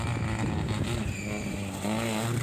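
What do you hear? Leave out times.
Rally car engines revving hard, their pitch climbing and falling through the gears, with water splashing as a car fords a shallow river.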